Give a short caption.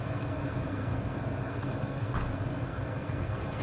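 Steady hum of a busy street-food stall's kitchen, with a few sharp clinks of metal utensils or dishes scattered through it.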